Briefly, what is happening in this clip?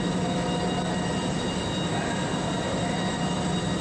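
Solventless laminating machine running: a steady mechanical drone with a low hum and several thin, high steady whining tones from its drives and rollers, the level unchanging throughout.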